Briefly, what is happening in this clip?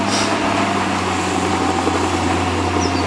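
Diesel engines of a bulldozer and an excavator working, a steady low drone whose pitch wavers slowly up and down as the machines load and ease off.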